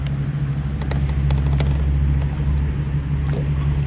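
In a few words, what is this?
motor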